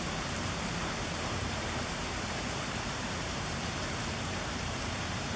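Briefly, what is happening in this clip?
Heavy rain falling steadily, a dense, even hiss.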